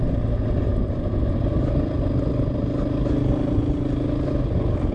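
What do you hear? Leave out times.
Honda CRF450X dirt bike's single-cylinder four-stroke engine running under way, its pitch rising and falling with the throttle.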